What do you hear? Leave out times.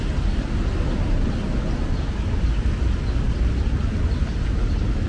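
Steady low rumble of city traffic.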